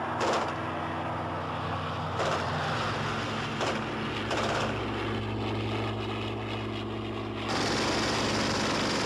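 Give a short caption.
Air-combat soundtrack of World War II fighters.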